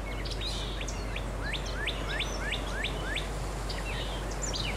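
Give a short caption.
Wild songbirds calling in two stretches.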